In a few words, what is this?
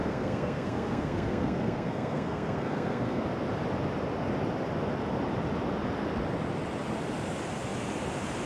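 river rapids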